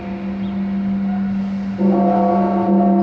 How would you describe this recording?
Recorded with a pair of DPA 4060s and a Marantz PMD661